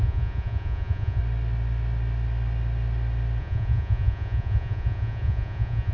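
Steady low hum with a faint hiss.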